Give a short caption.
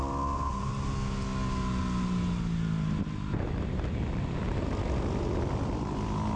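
Yamaha WR250 supermoto motorcycle engine being ridden.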